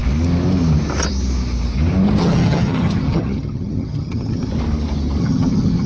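Mitsubishi Eclipse engine being driven, heard from inside the cabin: the revs rise and fall a few times, easing off and going quieter about three and a half seconds in before picking up again.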